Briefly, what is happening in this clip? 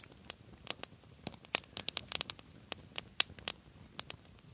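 Small wood fire of dry twigs and kindling crackling, with irregular sharp snaps and pops, sometimes several in quick succession.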